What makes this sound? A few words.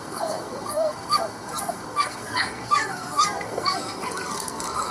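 puppy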